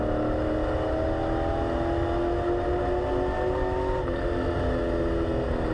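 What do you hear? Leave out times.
Race car engine heard from inside the cockpit at speed, over a steady low road rumble. Its pitch climbs slowly along the straight.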